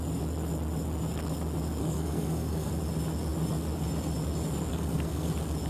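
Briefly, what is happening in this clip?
Torpedo boat's three CRM 18DSS diesel engines running flat out, a loud steady drone, with rushing water and wind over the deck.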